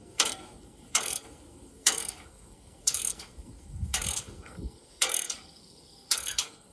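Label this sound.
ratchet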